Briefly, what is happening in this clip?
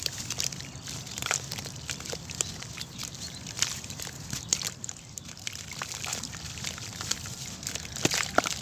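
Hands squeezing and crumbling wet sand-cement lumps in a basin of water: gritty crackles, drips and sloshing water.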